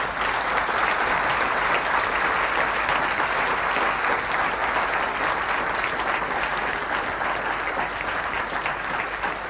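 Audience applauding: dense, steady clapping from a full hall that eases a little toward the end.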